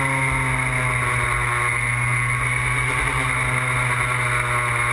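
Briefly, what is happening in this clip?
Puch Maxi moped's single-cylinder two-stroke engine running steadily at cruising speed, heard from the rider's seat.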